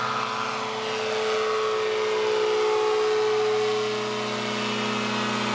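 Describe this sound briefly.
Engine and caged pusher propeller of a powered parachute at takeoff power.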